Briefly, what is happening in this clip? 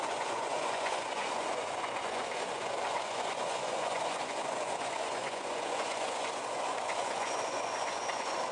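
Horn of a D11H diesel-hydraulic locomotive sounding four blasts on one note, long, short, long, short.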